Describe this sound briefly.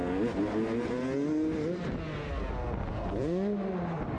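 Freestyle motocross bike engine revving hard, the pitch rising and falling over and over as the throttle is worked through the ramps and jumps.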